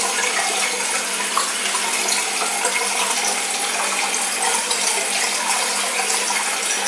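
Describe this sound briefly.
Aquarium water running and splashing steadily, with a steady low hum underneath.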